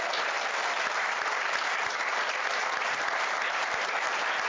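Studio audience applauding steadily, a dense, even clapping from many hands.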